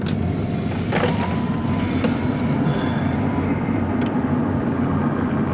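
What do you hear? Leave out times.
Car driving, heard from inside the cabin: steady engine and road noise, broken by a few sharp clicks.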